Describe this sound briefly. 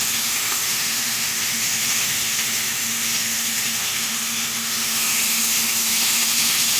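Pork chops frying in plenty of olive oil in a stainless steel pan, a steady sizzle.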